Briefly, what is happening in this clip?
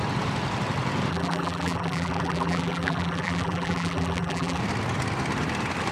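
A column of tracked armoured vehicles driving slowly past close by, their diesel engines running and their tracks rolling on the asphalt in a loud, steady, continuous noise.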